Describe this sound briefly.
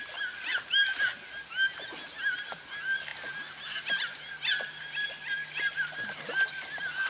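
Wild animals calling over open water: many short honking calls repeated over and over at one pitch, with a steady high whine behind them.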